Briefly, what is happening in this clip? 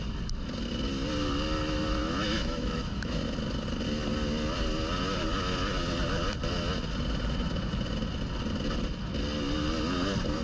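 Enduro motorcycle engine running under changing throttle, its pitch rising and falling again and again, over a steady low rumble.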